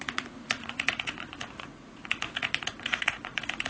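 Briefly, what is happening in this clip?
Fast, continuous typing on a custom Tofu 60 mechanical keyboard with lubed and filmed Gateron Milky Yellow linear switches on a polycarbonate plate, with a tape-modded PCB and no foam.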